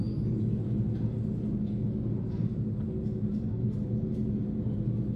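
Playback of underwater hydrophone recordings over loudspeakers: a loud, steady low hum with several evenly stacked tones, two faint rising chirps right at the start, and a few faint clicks.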